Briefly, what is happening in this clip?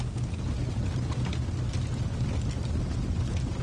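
Rain ambience used as a sleep background: a steady low rumble with a constant hiss and scattered, irregular drop taps.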